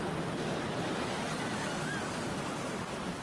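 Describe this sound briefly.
Roller coaster train running along its steel track and passing close by, a steady noise with no breaks.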